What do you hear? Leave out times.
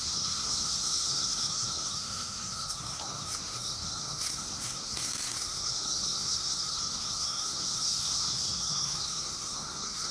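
Steady droning chorus of periodical cicadas, an even high buzz that does not change.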